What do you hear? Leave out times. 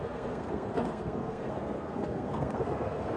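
Off-road jeep driving over a rough, potholed road, heard from inside the open vehicle: steady engine and road rumble with wind noise on the microphone, and a couple of short knocks as the jeep jolts.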